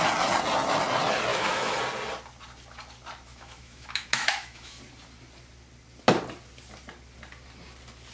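Handheld torch flame hissing steadily over wet acrylic pour paint to pop the air bubbles, cutting off about two and a half seconds in. Afterwards come a few light clicks and one sharp tap.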